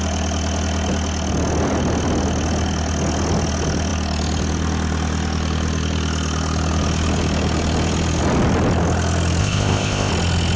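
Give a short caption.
An engine idling steadily with a constant low hum and a steady high whine above it, unchanged throughout.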